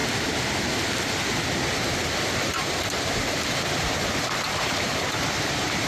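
Light rain beginning to fall: a steady soft hiss, with a few single drops ticking sharply on nearby surfaces.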